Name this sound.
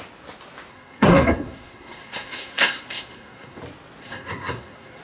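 bench vice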